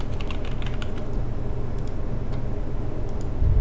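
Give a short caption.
Computer keyboard typing in several short bursts of rapid key clicks, with pauses between them, over a steady low hum.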